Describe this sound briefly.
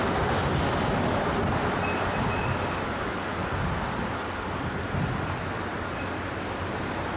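Steady rushing noise of wind buffeting the microphone.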